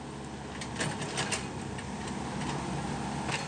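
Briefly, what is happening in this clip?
Komatsu PC75UU mini excavator's diesel engine running steadily under hydraulic load while the machine levels sand and gravel, with stones scraping and clattering under the bucket and blade in frequent short knocks.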